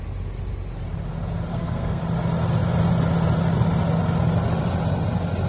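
Sumitomo SH350 excavator's diesel engine running steadily, growing louder from about half a second in and staying up before easing slightly near the end.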